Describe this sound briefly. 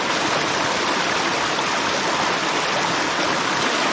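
Shallow stream rushing over rocks in small cascades, a steady rush of water.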